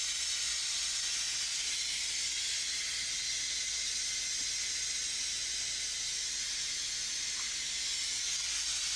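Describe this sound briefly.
Stovetop pressure cooker at pressure, steam hissing steadily from its valve.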